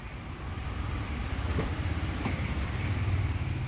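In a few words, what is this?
vehicle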